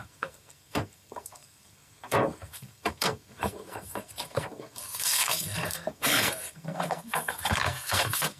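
Acrylic display-box panels being handled and fitted together: scattered clicks and knocks of hard plastic on plastic. A denser rustling stretch comes about five seconds in.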